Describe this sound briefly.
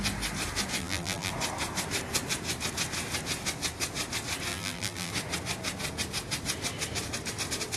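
Big Pro Strobe ground firework burning.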